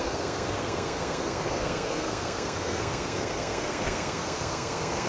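Waterfall's rushing water: a steady, even rush.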